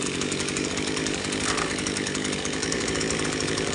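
Maruyama 26cc two-stroke brush cutter engine (34 mm bore) running steadily, just fired up, with an even rapid firing pulse.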